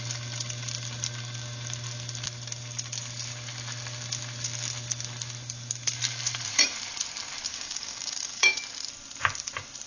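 Egg, shredded zucchini and glass-noodle batter sizzling and crackling in oil in a nonstick frying pan over low heat. A few sharp knocks of the cooking utensil on the pan come in the second half, and a steady low hum cuts out about two-thirds of the way in.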